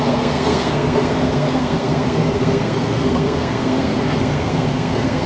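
Interior running noise of a Class 455 electric multiple unit under way: a steady rumble from the wheels and bogies with a faint low hum.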